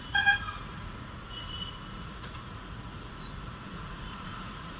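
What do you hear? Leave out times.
Steady traffic noise in slow, congested road traffic, broken by vehicle horns.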